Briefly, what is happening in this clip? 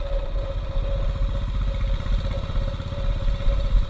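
Royal Enfield Bullet's single-cylinder engine running steadily as the motorcycle is ridden over a rough gravel road.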